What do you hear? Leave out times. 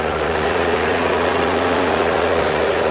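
Case IH Puma 225 CVX tractor's six-cylinder diesel running steadily under load as it pulls a six-furrow plough.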